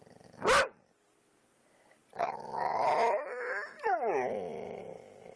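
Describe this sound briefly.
A dog barking.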